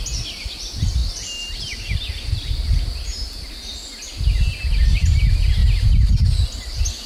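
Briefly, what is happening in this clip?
Outdoor nature ambience: small birds chirping and trilling over a steady high insect hum.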